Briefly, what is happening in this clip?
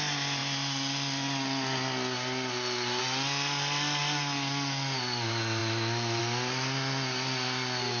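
Ching Yee CY50 mini garden tiller's 48.6cc engine running hard while its six rotary tilling blades churn the soil.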